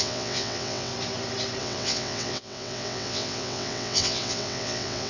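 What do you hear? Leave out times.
Homemade solenoid engine being coaxed to start: irregular clusters of sharp clicks from the iron-nail plunger and the bent-wire contact switch, with a steady electrical hum underneath. It fires in fits but does not keep running.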